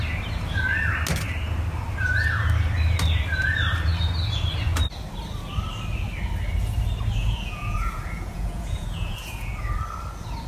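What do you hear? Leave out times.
A bird calling repeatedly outdoors.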